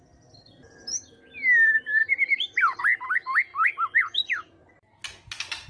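White-rumped shama singing: loud whistled rising and falling notes, a long falling whistle about one and a half seconds in, then a quick run of sweeping notes. Near the end comes a short harsh burst of noise.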